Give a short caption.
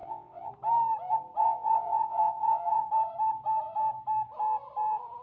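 Zebra dove (Thai-bred perkutut bangkok) cooing.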